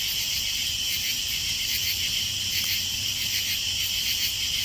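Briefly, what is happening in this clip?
Crickets chirping in a steady, unbroken night chorus.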